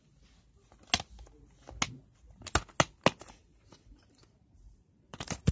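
Plastic DVD cases knocking and clicking as they are handled, with about eight sharp clicks at irregular intervals, two close together near the end, and faint rustling between them.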